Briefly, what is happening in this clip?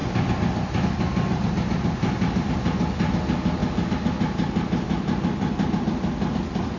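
Car ferry's engines and propellers running at the dock: a steady low rumble with a fast pulsing throb, the propellers churning the water at the slip.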